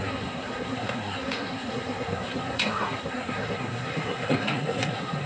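Steady low engine and traffic rumble, with a few sharp clicks scattered through it, the loudest a little past halfway.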